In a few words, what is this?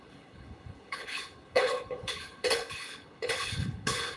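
cooking pot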